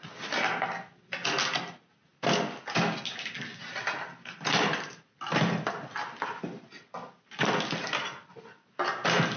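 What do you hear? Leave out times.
Dried mud clods and grit being scraped off a rug with a hand scraper and dropped into a metal bucket: irregular bursts of gritty scraping with clattering knocks of clods against the bucket.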